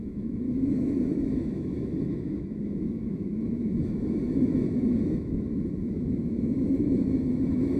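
Spinning reel being cranked to bring a hooked fish in through the surf: a low wavering hum that rises and falls, over a steady rumble of wind on the microphone.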